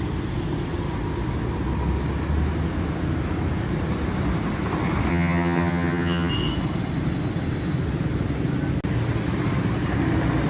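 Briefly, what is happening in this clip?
Royal Enfield Classic 350's single-cylinder engine idling steadily, heard at its exhaust.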